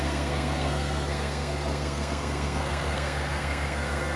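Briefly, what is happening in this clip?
Yanmar rice combine harvester running close by, a loud steady engine hum mixed with the noise of its working machinery.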